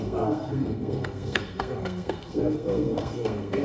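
Indistinct voices talking in a hard-floored room, with a few short sharp taps around the middle.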